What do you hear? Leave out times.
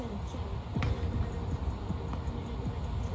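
Volleyball being struck by hands and forearms during a grass rally.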